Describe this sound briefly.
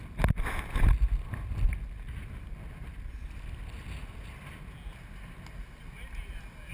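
Shallow sea water sloshing and lapping against a waterproof action camera housing held at the surface, giving uneven low knocks.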